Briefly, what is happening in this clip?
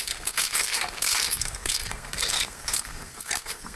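Shellfish that have opened in the heat clinking and clattering against each other in a cooking pot, a dense run of sharp clicks.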